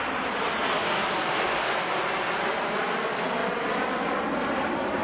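BAE Hawk T1 jets flying past in close formation, their Rolls-Royce Turbomeca Adour turbofans giving steady jet noise with a slowly sweeping, phasing tone.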